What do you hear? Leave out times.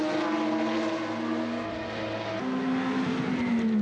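Porsche 996 GT3 RSR's 3.6-litre flat-six race engine running hard as the car passes.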